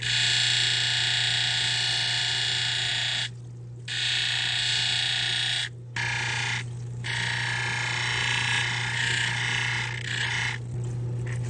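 An opal ground on a spinning 600-grit wheel of a cabbing machine: a high grinding sound that breaks off briefly three times as the stone is lifted and set back, and grows fainter near the end. The wheel's motor hums steadily underneath.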